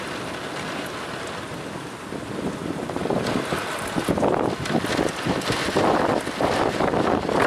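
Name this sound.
rain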